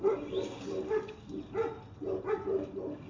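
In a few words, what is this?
animal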